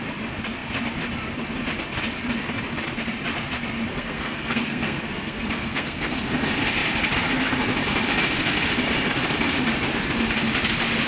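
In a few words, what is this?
passenger train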